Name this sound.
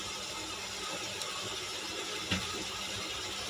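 ladle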